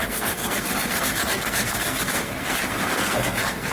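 Dry kitchen paper towel rubbed quickly back and forth over a small copper-plated PLA figure, buffing it with no polish: a faint, fast rustling scrub of many short strokes a second.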